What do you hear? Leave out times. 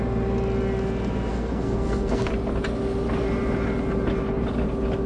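Mini excavator's diesel engine running steadily close up, with a hydraulic whine that comes and goes as the boom and bucket work. Scattered sharp knocks come from the steel bucket digging into clay and stones in a trench.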